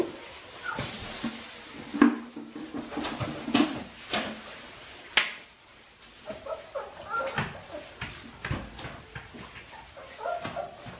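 Australian Shepherd puppies whimpering and yipping in short bursts as they move about, mixed with scattered clicks and knocks. About a second in there is a stretch of hissing rustle.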